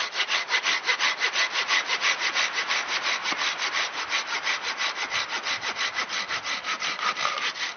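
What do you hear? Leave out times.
Silky BigBoy 2000 folding saw cutting through a wooden stick by hand, rasping in quick, even back-and-forth strokes.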